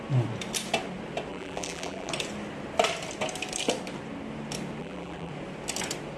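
Irregular metallic clicks and clinks, loudest about three seconds in, from a computer power supply being handled and tipped, with a loose screw clattering inside it.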